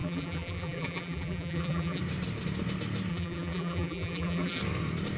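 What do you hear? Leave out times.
Racing ATV's engine heard from the rider's helmet camera, revving up and down with the throttle over a rough dirt track, its pitch rising and falling continually, with wind rush on the microphone and occasional clattering knocks.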